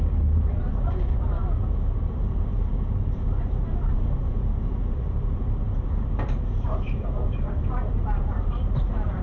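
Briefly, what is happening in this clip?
City bus in motion, heard from inside the passenger cabin: a steady deep engine and road rumble.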